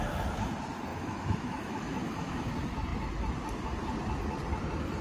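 City street traffic noise at a busy intersection: a steady wash of passing cars, with a faint, rapidly repeating beep in the background.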